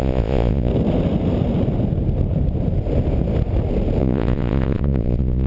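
Wind rushing and buffeting over the camera microphone of a paraglider in flight, a loud, steady low rumble.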